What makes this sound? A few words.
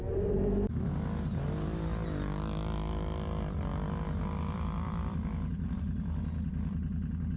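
ATV engine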